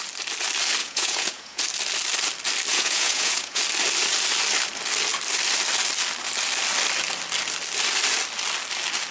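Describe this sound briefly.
Plastic wrapping and tissue paper crinkling as a new fuel filter is unwrapped by hand.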